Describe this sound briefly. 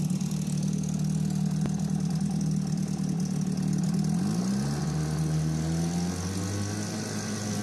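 Buccaneer Gale two-stroke outboard motor running in a test tank, its propeller churning the water.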